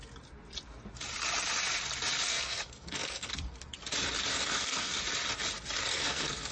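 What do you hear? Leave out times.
Paper fast-food wrappers and a paper bag rustling and crinkling as they are handled.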